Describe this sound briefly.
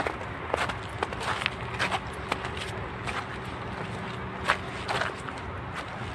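Footsteps of a person walking along a park path.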